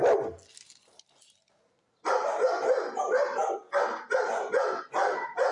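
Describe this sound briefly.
Dogs barking in shelter kennels, in rapid, repeated runs of barks.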